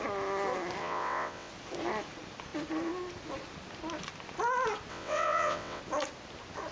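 Eight-day-old Rhodesian Ridgeback puppies whimpering and squealing as they nurse: a drawn-out whine at the start, a few short squeaks, then two louder rising-and-falling squeals about four and a half seconds in.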